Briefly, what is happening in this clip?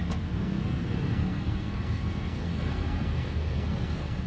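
A steady low rumble under indistinct background voices, with a few sharp clicks of plastic chess pieces being set down and chess-clock buttons being pressed.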